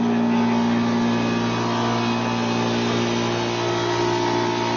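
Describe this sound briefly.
3D-printed model turbofan jet engine spun by compressed air, running steadily: a constant multi-tone whine from the spinning fan and compressor stages over a rush of air.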